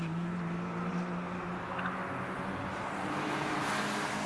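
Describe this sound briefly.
Track-day cars running hard on a circuit, approaching from out of sight.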